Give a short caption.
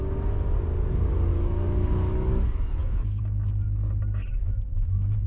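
Holden Torana's engine pulling away and accelerating through the gears, the revs rising and dropping back at each shift.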